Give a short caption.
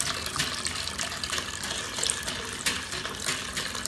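A wire whisk beating a thin egg-and-milk batter in a glass bowl while milk is poured in slowly from a saucepan: steady liquid splashing and sloshing, with many light clicks of the whisk against the glass.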